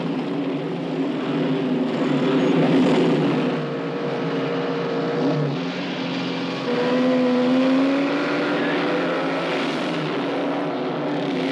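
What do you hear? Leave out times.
A pack of motorcycles riding at night, several engines revving and passing, their pitches rising and falling over one another.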